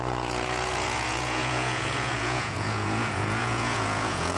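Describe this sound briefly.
Yamaha Raptor ATV's single-cylinder four-stroke engine revving up and down over and over as it is ridden through snow, with a steady hiss underneath.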